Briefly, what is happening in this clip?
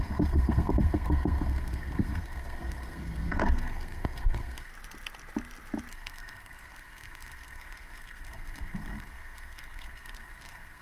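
Underwater.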